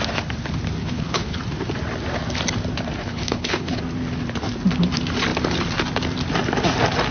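Deer feeding at close range: scattered light clicks and crinkly rustles of hooves tapping on stone paving and mouths nibbling at food.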